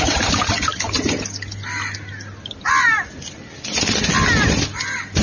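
Water splashing and dripping in a plastic tub as a wet pigeon is lifted out of its bath, loudest in a burst of splashing about three and a half seconds in. A bird calls several times in the background.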